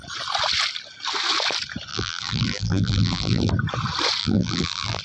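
Bare feet wading through shallow rainwater over soft mud, a splash with each step, about one a second.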